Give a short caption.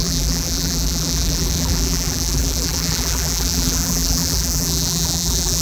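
Steady high-pitched chorus of insects that does not let up, over a low background rumble.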